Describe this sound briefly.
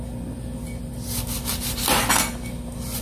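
Kitchen knife slicing through a lemon and knocking down onto a cutting board.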